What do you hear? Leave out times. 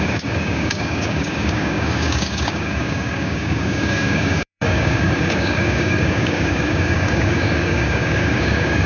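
Keys jangling and small metal clicks from a 2015 Chevrolet Silverado ignition lock cylinder being turned with its key and worked out of the steering column, over a steady background hum.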